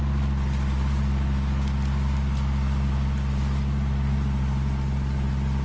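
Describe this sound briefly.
Chinese mini excavator's engine running steadily as it works its rake through brush, its pitch shifting a little with the load.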